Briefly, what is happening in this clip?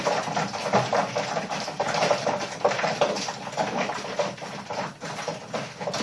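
Racing pigeons in a small loft cooing and shuffling, with many small scratchy clicks.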